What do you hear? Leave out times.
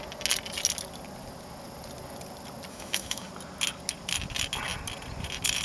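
Scattered clicks and rattles from handling a freshly landed largemouth bass with a hard-bodied lure hooked in its jaw, in short clusters over a low steady background.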